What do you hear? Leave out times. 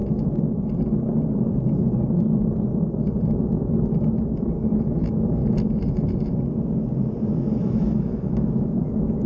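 Motorcycle engine running at a steady cruising speed, mixed with wind rumble on the microphone.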